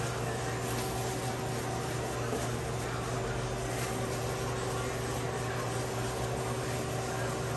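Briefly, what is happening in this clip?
Steady hum of restaurant kitchen machinery.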